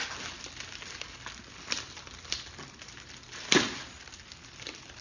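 Crinkling and rustling of a Blizzard Blanket survival blanket as gloved hands fold and tuck its crackly reflective material around a casualty's head, with a louder crackle about three and a half seconds in.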